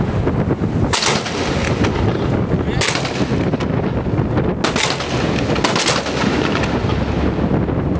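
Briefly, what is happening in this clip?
A fireworks display heard from close to the firing line.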